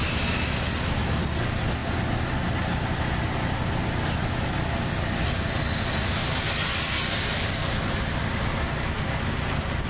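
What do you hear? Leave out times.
Auto-rickshaw engine running steadily as it drives through city traffic, heard from inside the open cab, with road rush and wind on the microphone.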